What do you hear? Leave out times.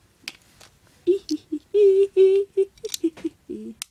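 Beyblade parts clicking and tapping as they are fitted together by hand.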